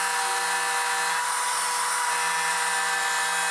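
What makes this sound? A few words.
router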